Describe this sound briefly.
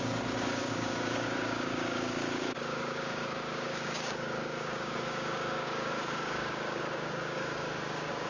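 Portable cement mixer running steadily, its drum turning with a rattly mechanical drone while dry cement is tipped in.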